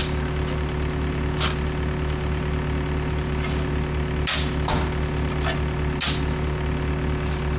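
A shovel striking and scraping the gravelly floor of a dug foundation trench: five short, sharp strokes a second or two apart, over a steady low hum.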